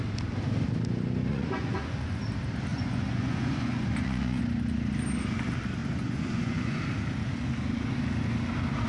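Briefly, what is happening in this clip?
Steady road traffic noise, with vehicle engines running close by.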